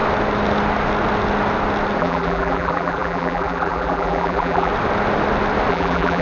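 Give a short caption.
RC flying wing's motor and propeller in flight, picked up by the onboard camera.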